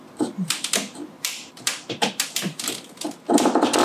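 Ceiling-mounted light track being worked loose from the ceiling by hand: a run of irregular sharp clicks and knocks, then a dense rattle starting about three and a half seconds in.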